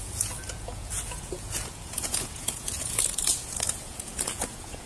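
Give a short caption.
Footsteps in shoes crunching through dry leaf litter and twigs on a forest floor, with irregular crackles and snaps.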